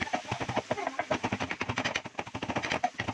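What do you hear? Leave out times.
Rapid repeated strikes of a steel tumbler's rim chopping parotta and egg against a granite-coated pan, the kothu action of making kothu parotta.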